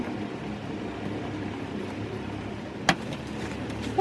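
Paper handled and pressed by hand around a coil former on a winding machine's spindle, with one sharp click about three seconds in and a smaller knock near the end, over a steady background hum.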